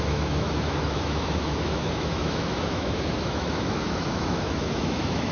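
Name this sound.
waterfall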